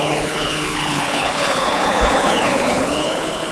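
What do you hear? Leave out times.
Miele canister vacuum with an SEB-236 electric power nozzle running on carpet, a steady rushing hum whose pitch wavers slightly.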